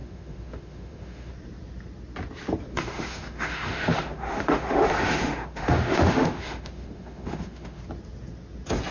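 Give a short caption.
Stiff paper shopping bag rustling while a cardboard gift box is lifted out and handled, with a few sharp taps and knocks between stretches of rustling.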